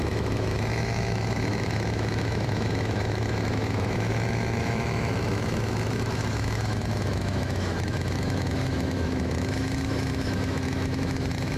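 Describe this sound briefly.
Racing kart's small single-cylinder engine running steadily at moderate speed, heard close up from the kart itself, its pitch rising and falling a few times as it speeds up and slows.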